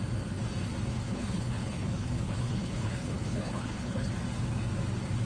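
Electric dog clippers fitted with a guard comb, running with a steady buzz as they are worked through a dog's coat.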